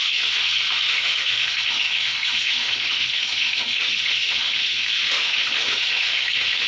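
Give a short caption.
Eggs frying in hot oil in a pan, set in rings of bitter melon: a steady, even sizzle, with a faint low hum underneath.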